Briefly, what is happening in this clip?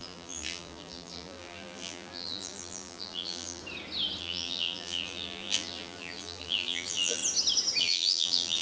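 Small birds chirping and twittering in many short high calls.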